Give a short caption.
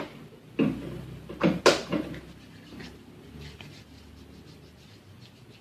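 Handling noise.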